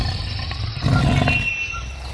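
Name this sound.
lion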